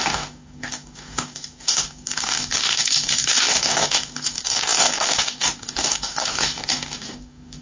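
Foil wrapper of a Yu-Gi-Oh! booster pack crinkling as it is torn open by hand: a few light crackles at first, then a dense crinkling rustle for several seconds that dies away shortly before the end.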